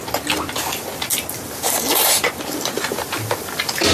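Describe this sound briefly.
Eating sounds: bites and chewing of spicy Buldak-ghetti noodles and cheese kielbasa sausage.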